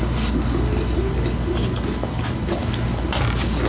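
Close-miked sounds of eating taco salad: scattered soft clicks from the mouth and utensils, with a few sharper clicks about three and a half seconds in, over a steady low hum.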